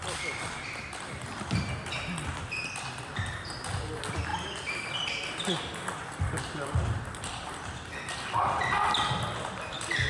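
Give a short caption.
Table tennis ball clicking against the bats and the table in rallies.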